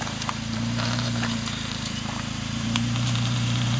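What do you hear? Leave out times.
Jeep Wrangler engine running at low revs under light throttle as it crawls up steep rock.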